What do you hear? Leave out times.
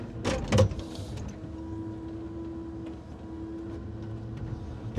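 Timber truck's loader crane working, heard from inside the crane cab: a steady hydraulic hum over the engine's low rumble. Several sharp knocks and clunks come as the grapple handles timber mats.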